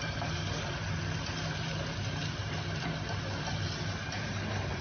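Chopped onion frying gently in butter and olive oil in a stainless steel saucepan, a faint sizzle with small crackles, stirred with a spatula; the onion is just starting to soften, the first stage of a risotto. A light knock right at the start and a steady low hum underneath.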